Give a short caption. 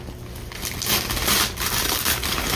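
Wrapping paper being ripped and crinkled as a present is unwrapped: three short, sharp rips over a low rustle of paper.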